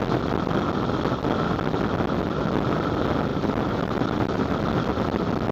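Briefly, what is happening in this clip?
Steady rush of wind on the microphone mixed with the road noise of a vehicle travelling at traffic speed, loud and even throughout.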